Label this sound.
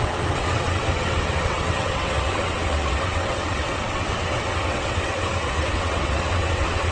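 hair dryer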